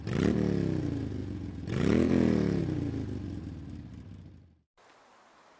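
Motorcycle engine revved twice, the pitch climbing sharply with each blip of the throttle and then falling away slowly as the revs drop, until the sound cuts off suddenly about four and a half seconds in.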